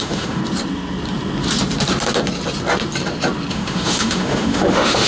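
Double-sided tear tape being pulled off its roll, pressed onto a cardstock flap and torn, with light rustling and tapping of the card under the fingers: small clicks and short scratchy rips, the longest about four and a half seconds in.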